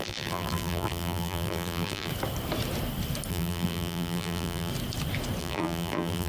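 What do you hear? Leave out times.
Chopped vegetables being tipped and handled onto a food-dehydrator tray: scattered light knocks, taps and rustles.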